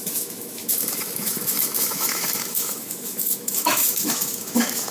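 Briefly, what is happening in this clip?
Kitten's paws and claws pattering and skittering on a hard laminate floor as it runs and plays, in quick irregular taps.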